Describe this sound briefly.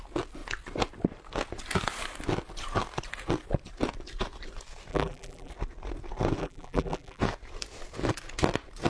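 Shaved ice and frozen fruit ice being bitten and chewed close to the microphone.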